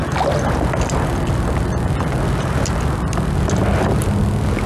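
Wind rumbling on the microphone and water lapping around a kayak, with a few light clicks and knocks scattered through as a hooked trout is played beside the boat.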